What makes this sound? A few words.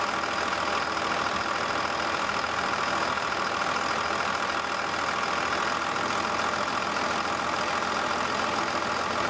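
diesel engine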